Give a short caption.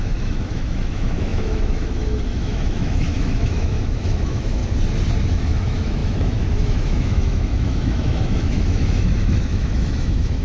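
Freight train of tank cars and covered hoppers rolling past at close range: a steady, loud rumble of steel wheels on the rails.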